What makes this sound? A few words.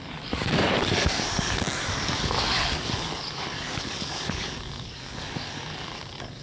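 wind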